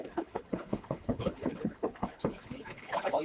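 Quick footsteps on wooden stairs, about five steps a second, stopping about two seconds in.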